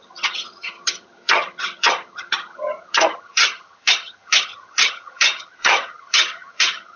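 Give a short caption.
Hammer striking a steel dog tie-out stake on a concrete slab.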